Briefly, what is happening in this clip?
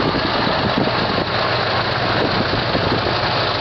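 Scania 144L 530's 14-litre V8 diesel engine running, its sound heavily buffeted by wind on the microphone.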